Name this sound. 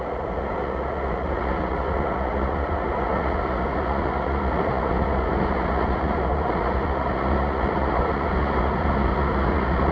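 wind noise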